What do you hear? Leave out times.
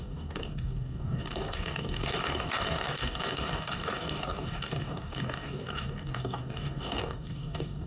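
Handmade reformed powder shapes being crushed and crumbled by hand: irregular soft crunches and dry powdery crackling as chunks break and loose powder is squeezed. It runs over a low steady hum.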